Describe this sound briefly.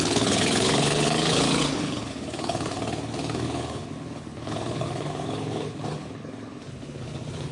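Single-cylinder bobber motorcycle pulling away, its engine note rising as it accelerates.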